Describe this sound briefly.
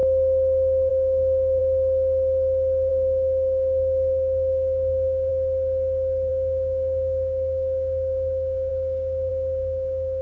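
528 Hz tuning fork ringing with a pure, steady tone that slowly fades.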